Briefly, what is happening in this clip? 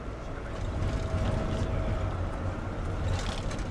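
Van engines running as a convoy of sound trucks moves off, over a steady hum.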